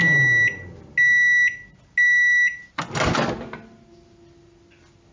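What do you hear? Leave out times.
Microwave oven finishing.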